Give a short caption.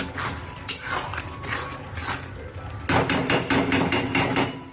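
Long metal spatula stirring and scraping thick onion masala around a metal kadai, with irregular clinks and scrapes against the pan.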